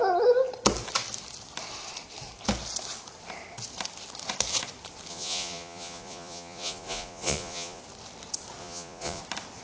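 Elmer's glue slime being pulled from a plastic bag and kneaded and stretched by hand: many small crackling clicks and squelches, with a few dull thumps. A short wavering vocal sound near the start is the loudest thing.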